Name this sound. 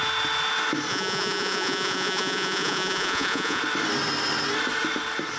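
drill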